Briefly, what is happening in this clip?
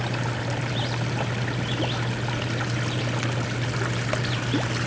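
Water trickling and splashing steadily from a small filtered pond, with many small drip-like ticks and a low steady hum underneath.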